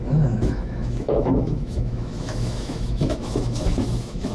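Cardboard shipping box being opened by hand: the flaps are pulled back with rubbing and rustling of cardboard and a few light knocks and clicks.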